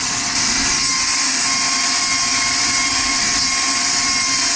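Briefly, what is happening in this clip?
Electric angle grinder fitted with a hoof-trimming wheel, running steadily with a constant high whine over a hiss.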